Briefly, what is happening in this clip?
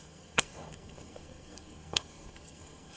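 Cleaver slicing pig liver on a wooden chopping board: four sharp knocks as the blade meets the board.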